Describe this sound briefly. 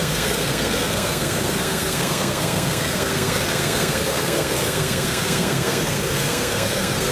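Discovery TP stretch wrapping turntable running: a steady, even mechanical noise as the turntable rotates the load and the film carriage wraps it.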